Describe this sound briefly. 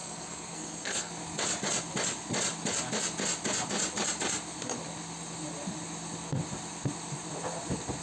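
Pneumatic upholstery staple gun firing staples to fasten fabric on a sofa seat cushion.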